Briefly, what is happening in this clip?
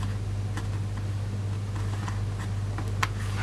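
Sticker and paper handling at a planner: a few sparse soft clicks and taps as small stickers are peeled and pressed onto the page.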